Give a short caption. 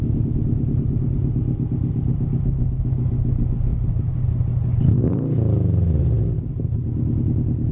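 Subaru Impreza WRX's EJ20 turbocharged flat-four with unequal-length headers, breathing through a BE FREE cannonball-type aftermarket muffler.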